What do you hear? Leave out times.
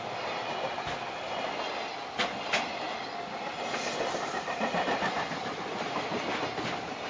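Container freight train behind a JR Freight EF210 electric locomotive passing close by.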